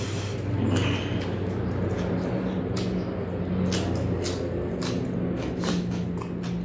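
Close-up eating sounds: wet chewing and irregular lip-smacking clicks as a man eats rice with meat curry and a bite of cucumber by hand. A steady low hum runs underneath.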